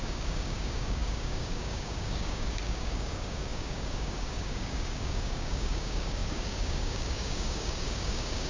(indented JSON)
{
  "title": "Kyrkvägen, Nyland, Sverige - Graveyard compost",
  "date": "2020-09-05 14:42:00",
  "latitude": "63.08",
  "longitude": "17.75",
  "altitude": "1",
  "timezone": "Europe/Stockholm"
}